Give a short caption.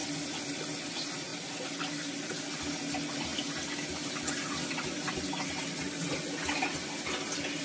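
Bathroom sink tap running steadily into the basin as water is splashed onto the face.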